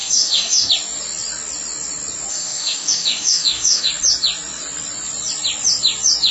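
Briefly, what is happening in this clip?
A songbird singing repeated bouts of quick, high, falling chirps, about six bouts with short pauses between, over a steady high-pitched whine.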